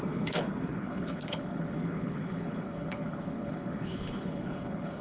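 Metal tongs clicking against the smoker's steel grate as chicken wings are laid on, a few sharp separate clicks, over a steady low hum.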